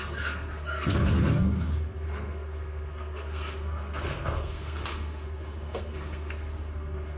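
Wooden room door shut with a heavy thump about a second in, then a few faint clicks.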